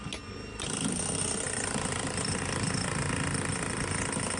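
Two sharp knocks in the first second, then a steady, dense mechanical rumble like an engine or powered machine running.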